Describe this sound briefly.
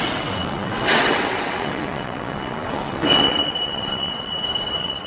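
Haulotte Compact 14 electric scissor lift lowering its platform. A few short clattering rushes ring out in the hall.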